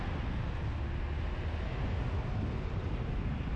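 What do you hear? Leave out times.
A moving car's engine and road rumble.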